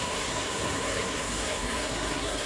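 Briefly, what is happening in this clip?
Juki DDL-8700 industrial lockstitch sewing machine heads on a hair wefting machine, running steadily as they stitch hair into a weft, with a steady motor hum.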